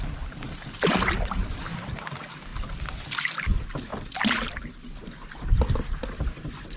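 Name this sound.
canoe paddle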